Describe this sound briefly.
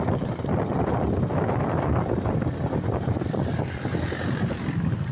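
Motorcycle engine running under way on a dirt track.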